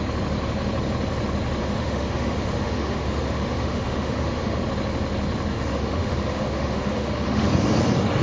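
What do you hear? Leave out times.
Caterpillar C13 diesel engine of a NABI 40-SFW transit bus heard from the rear seats inside the bus: running steadily at low revs.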